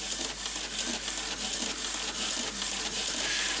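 HP Photosmart C4485 inkjet all-in-one printing: the print-head carriage shuttles across the page with a steady patter of fine, rapid clicks.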